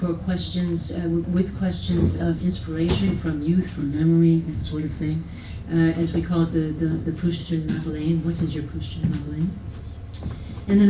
neoscenes: killertv fragment
A short fragment from the premiere episode of KillerTV with the Waag Society in their new pakhuis de Zwijger studio
Amsterdam, The Netherlands, March 2007